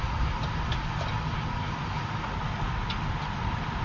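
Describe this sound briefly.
Wind rush and road noise on a racing bicycle's camera microphone while riding, with heavy low rumble, a steady hum and a few small sharp clicks.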